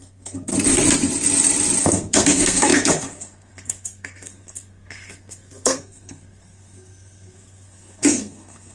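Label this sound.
sewing machine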